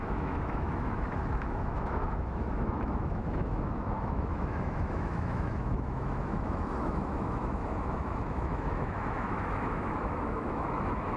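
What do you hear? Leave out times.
Steady rushing noise of riding a bicycle along a city road: wind on the handlebar camera's microphone mixed with the hum of nearby car traffic.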